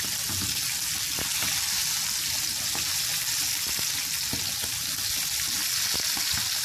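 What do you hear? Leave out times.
Masala-marinated sardines shallow-frying in hot oil in a frying pan: a steady high sizzle with scattered small clicks and pops as a slotted spatula turns the fish over.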